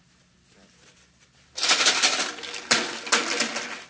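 Empty plastic water bottle crinkled and crushed in a hand, crackling loudly for about two seconds with a couple of sharp cracks, then stopping.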